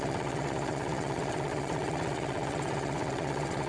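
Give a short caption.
Electric sewing machine stitching steadily at a fast, even rhythm as it sews along a folded fabric strip.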